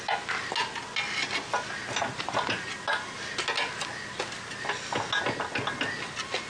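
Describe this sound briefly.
A hand wrench working the nut on a track's carriage bolt, tightening to draw the track ends together: irregular light metal clicks.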